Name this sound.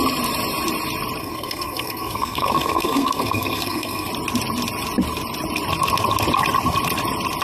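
air bubbles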